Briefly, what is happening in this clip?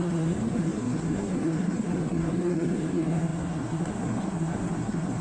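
Steady machine hum.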